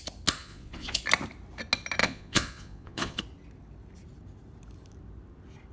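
A quick irregular run of sharp clicks and knocks from a circuit board and desoldering tools being handled while a desoldered power MOSFET is worked free, stopping about three and a half seconds in.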